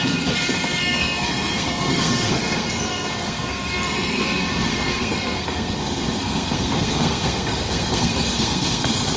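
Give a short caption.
Express train of LHB coaches running past at speed.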